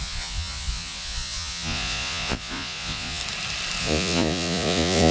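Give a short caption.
Ginger and garlic sizzling in hot oil in a pan on a gas stove.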